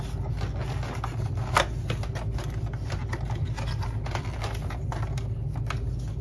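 Small irregular plastic clicks and taps as fingers work the old drive belt off the motor pulley of a Hoover upright vacuum's brush head, with one sharper click about one and a half seconds in.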